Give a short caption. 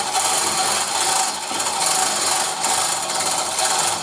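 Manual chain hoist being worked to lower the mower.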